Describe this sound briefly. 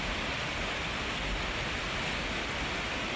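Muddy floodwater rushing in a fast torrent down a flooded street, a steady rushing noise that holds level throughout.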